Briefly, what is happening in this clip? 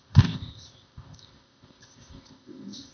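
Basketball bouncing on a concrete court.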